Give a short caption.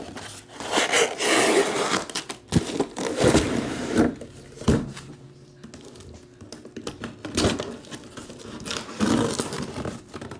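A cardboard shipping box being opened and unpacked by hand: rustling and scraping of cardboard and packing tape, broken by thunks as boxed items are set down on the table. The handling comes in bursts.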